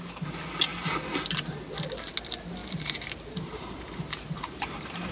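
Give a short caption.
A person biting and chewing a fried chicken wing close to the microphone. It is quiet, with scattered small crunches and mouth clicks.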